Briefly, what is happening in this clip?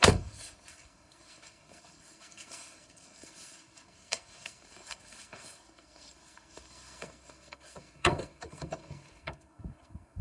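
Volvo C30 door and bonnet being worked by hand: a series of separate clunks and knocks.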